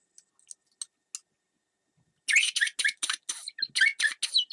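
ACME 575 sheepdog whistle blown in a quick run of about a dozen short notes, each started with the tongue, hopping between pitches. The notes begin about two and a half seconds in, after a few faint clicks.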